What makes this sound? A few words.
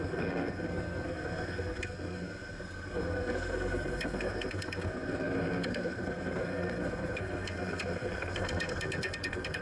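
car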